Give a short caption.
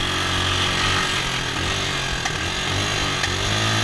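Small dirt bike engine running while riding, its pitch rising and falling with the throttle a few times, over a steady rush of wind and road noise.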